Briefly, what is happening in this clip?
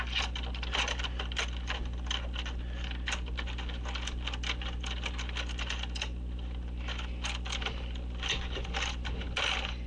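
Computer keyboard keys clicking and clattering in irregular clusters as a dog paws at them, over a steady low hum.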